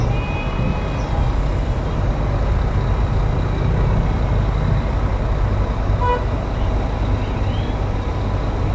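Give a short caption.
City street traffic noise, a steady rumble of vehicles.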